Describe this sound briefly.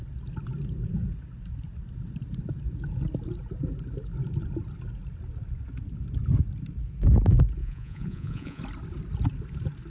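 Muffled underwater sound heard through a submerged camera: a steady low rumble of water moving over the housing.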